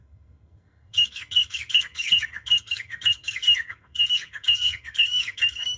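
Grey francolin calling: a loud, fast run of harsh repeated notes, about four a second, starting about a second in, with a brief break midway.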